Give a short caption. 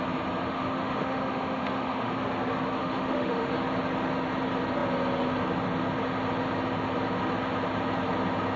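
A vehicle engine running steadily under a constant drone.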